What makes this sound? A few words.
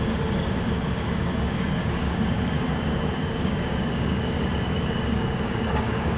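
ship engine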